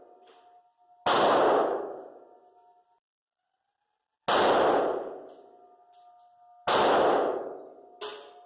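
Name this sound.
gunshot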